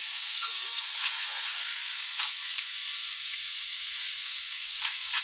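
Small diamonds of nimki dough deep-frying in hot oil in a wok over a very low flame: a steady sizzle with a few scattered small pops and clicks.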